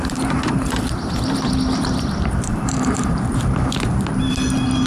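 Scattered light clicks and rattles of fishing reel and tackle while a small bass is brought in and handled, over a faint steady hum.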